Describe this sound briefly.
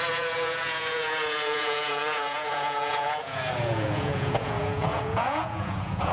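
Naturally aspirated three-rotor Mazda 20B peripheral-port rotary engine in a Mazda RX3 making a drag run. After a low rumble.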